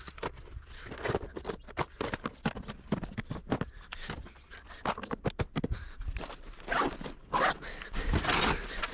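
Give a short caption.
Fishing gear being packed up by hand: a run of irregular clicks, scrapes and rustles from a plastic tackle box, bags and zips.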